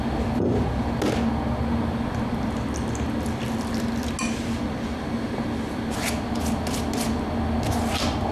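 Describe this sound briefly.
Glass bottles and jars being handled and set down on a wooden work table.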